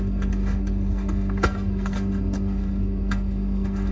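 Irregular light clicks and taps of dry-baked cake rusk slices being flipped and set down on a metal baking tray, with one sharper knock about one and a half seconds in, over a steady low hum.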